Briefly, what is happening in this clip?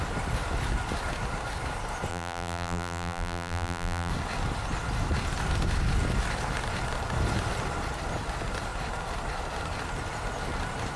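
Riding on an Eskute Voyager e-bike: wind rushing over the microphone and road noise.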